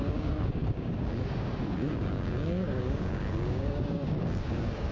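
KTM 250 SX two-stroke motocross engine, with a factory tuned pipe and Pro Circuit R-304 slip-on silencer, revving up and down as the bike is ridden hard, the pitch rising and falling through the middle. Heavy wind and roost noise on the bike-mounted microphone.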